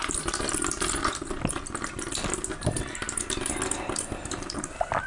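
Wet sucking and slurping of a soft green jelly held against the lips, close to a clip-on microphone, with many small wet clicks and smacks and a longer slurp near the end.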